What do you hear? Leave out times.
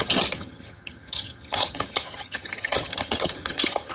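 Plastic-foil wrapper of a basketball trading-card pack crinkling and being torn open by hand.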